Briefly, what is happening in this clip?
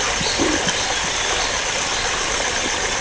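Steady, faint outdoor background hiss.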